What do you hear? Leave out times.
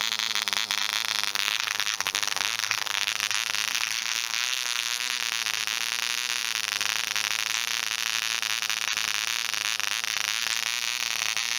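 Half-size replica ED Bee Mk 1 0.47 cc two-stroke model diesel engine running at speed and driving its propeller: a loud, steady high-pitched buzz. Its pitch shifts up and down several times as the revs change.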